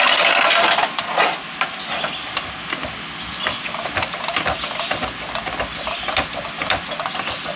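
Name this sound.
floor jack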